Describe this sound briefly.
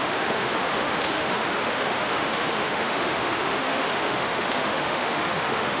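Steady rain on window glass: an even hiss with scattered small drop ticks.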